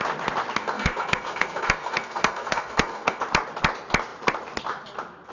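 Audience applauding, with one person clapping close to the microphone in a steady beat of about three claps a second. The applause dies away near the end.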